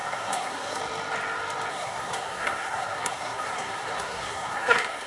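Electric citrus juicer's motor running steadily while an orange half is pressed onto its spinning reamer, with faint crackles from an egg frying in the pan. Near the end the motor swells briefly, then cuts out as the pressure comes off.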